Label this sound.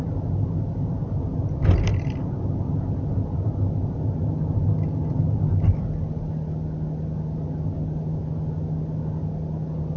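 car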